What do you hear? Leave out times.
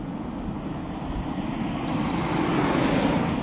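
A 285-series Sunrise Izumo electric sleeper train approaching at a crawl along a straight.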